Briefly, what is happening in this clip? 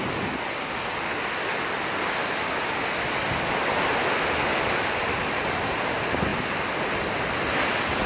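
Rough sea surging and breaking over rocks along a rocky shore: a steady rush of surf.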